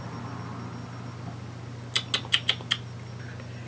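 A quick run of about five light clicks in under a second, a little past halfway, from a small plastic lipstick tube being handled and turned over in the fingers, over a low steady hum.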